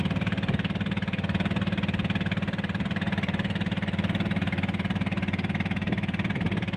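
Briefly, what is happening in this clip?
Small wooden fishing boat's engine running steadily under way, a constant low drone with a rough, rattly edge.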